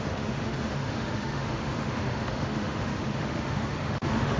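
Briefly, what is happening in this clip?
Rheem outdoor condenser unit running steadily.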